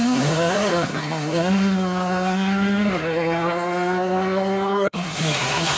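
Škoda Fabia R5 rally car accelerating hard past and away, its engine pitch climbing and dropping sharply at two quick upshifts. About four and a half seconds in, the sound cuts abruptly to another rally car's engine.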